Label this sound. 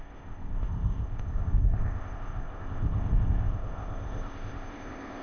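light aircraft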